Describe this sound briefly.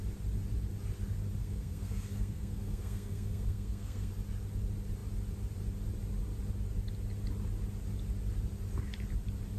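Domestic cat purring steadily while being stroked: a continuous low rumble with a fast flutter.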